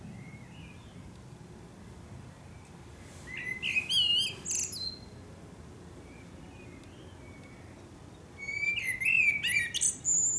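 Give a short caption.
Male Eurasian blackbird singing.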